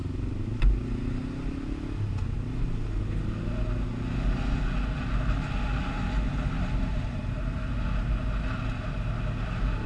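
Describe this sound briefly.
Motorcycle engine running while riding.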